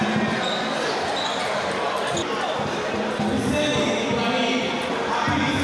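Table tennis rally: the ball clicking off the bats and the table in quick succession, over a steady hum of chatter in the hall.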